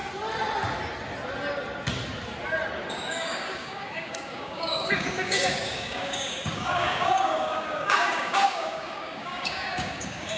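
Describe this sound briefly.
Volleyball being played in a reverberant gymnasium: sharp ball hits and bounces over steady crowd and player voices.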